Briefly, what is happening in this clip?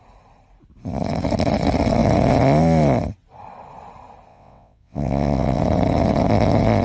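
Sleeping cat snoring.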